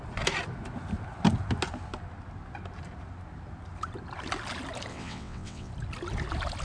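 Water trickling and splashing around a kayak as a freshly caught bass is handled, with two sharp knocks about a half and one and a half seconds in.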